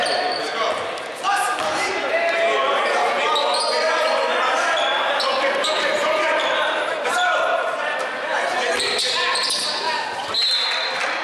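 A basketball bouncing on a gym's hardwood floor during play, with players and spectators calling out indistinctly, all echoing in a large hall.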